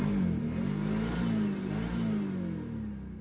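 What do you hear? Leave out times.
Can-Am Commander side-by-side's engine through an MBRP aftermarket exhaust, revving up and down while the machine is ridden, the pitch rising and falling in repeated swells.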